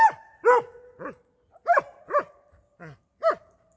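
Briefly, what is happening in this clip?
A dog barking: a few scattered barks.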